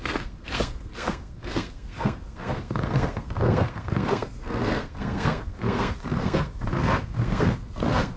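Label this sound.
footsteps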